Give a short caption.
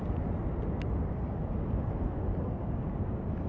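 City road traffic: a steady hum of cars.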